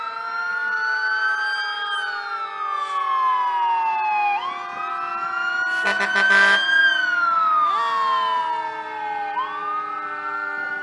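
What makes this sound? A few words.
fire truck siren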